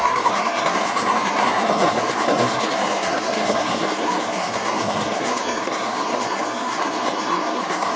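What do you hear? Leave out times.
Ride-on live steam train, an Atlantic 4-4-2 locomotive with riding cars, running along its track.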